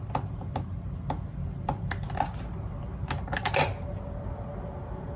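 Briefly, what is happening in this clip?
Scattered light clicks and knocks of small hard objects being handled and set down.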